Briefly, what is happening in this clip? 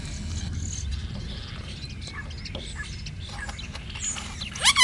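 Great-tailed grackle calling: scattered soft chirps.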